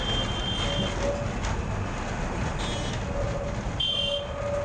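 Kolkata tram running on its rails, heard from inside the car: a steady low rumble of the wheels, with high-pitched wheel squeal in short spells during the first second and again from about four seconds in.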